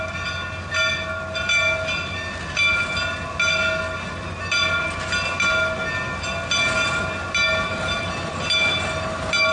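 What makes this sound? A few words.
locomotive bell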